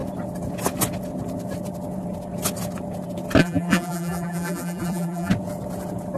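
Scattered short knocks and clinks of an aluminium bowl and metal plate as hands knead, divide and shape soft dough, the loudest a little after three and a half seconds in, over a faint steady hum.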